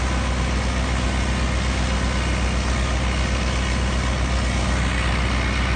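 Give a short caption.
New Holland Dabung 85 tractor's four-cylinder diesel engine running steadily under load, driving a PTO-powered wheat straw chopper whose whir and rush of straw mix with the engine.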